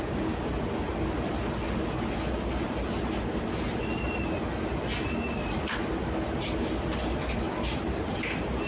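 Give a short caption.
Cargo ship's engine running steadily under way, a continuous low rumble with a steady hum, heard from the bridge.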